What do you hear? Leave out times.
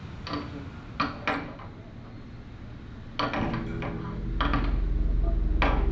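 Metal hammer heads clinking and knocking against a metal doorknob in a string of irregular taps as they fumble at it, unable to grip and turn it.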